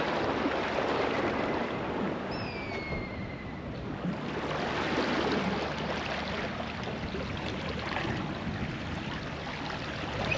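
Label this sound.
waves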